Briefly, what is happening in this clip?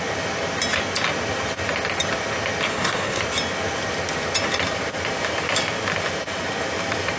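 Wooden spatula and chopsticks tossing and stirring glass noodles and vegetables in a wok, with irregular clicks and taps of wood against the pan over a steady sizzle.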